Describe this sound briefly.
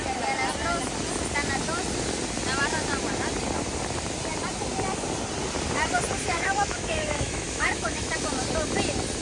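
Steady rush of surf breaking on the beach, with wind buffeting the microphone, under a woman's voice talking.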